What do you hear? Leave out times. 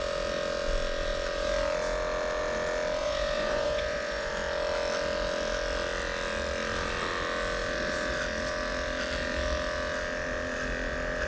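Electric dog grooming clippers running steadily with a constant buzzing hum.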